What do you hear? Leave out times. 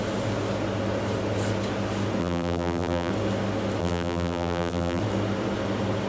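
Steady low electric hum.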